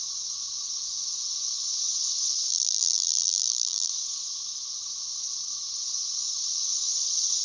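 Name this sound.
cicada chorus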